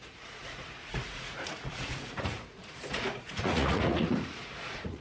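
Cardboard shipping boxes being shifted and set down on the floor: scuffing and knocks, with the heaviest thump about four seconds in.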